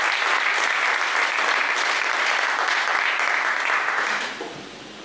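Audience applauding, dying away about four seconds in, with a faint knock near the end.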